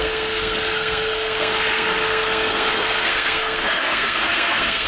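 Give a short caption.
A motor running steadily: a constant mid-pitched whine over a steady hiss, with a few brief swells of noise.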